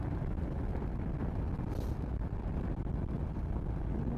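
Yamaha XV950R's air-cooled V-twin engine running steadily at road speed, with wind rushing over the microphone.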